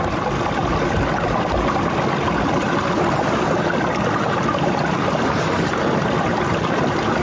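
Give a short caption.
Small mountain creek running over rocks, a steady rush of flowing water.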